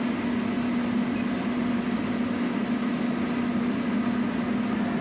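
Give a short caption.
Steady electrical hum from the powered-up CNC plasma cutting machine.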